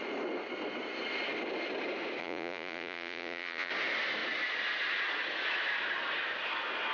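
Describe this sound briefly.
Ilyushin Il-76 four-engined jet freighter on final approach and landing.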